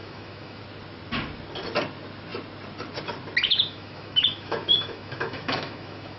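Young canary giving a few short, high chirps a little past the middle, among faint taps and clicks.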